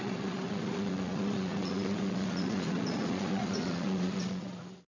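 A steady low hum with faint, short, high chirps every half second to a second. The sound cuts off abruptly to dead silence about five seconds in.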